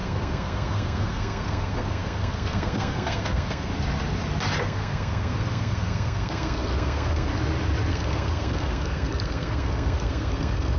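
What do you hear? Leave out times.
Steady low rumble.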